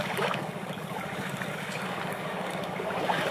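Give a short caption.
Raw squid being skinned by hand.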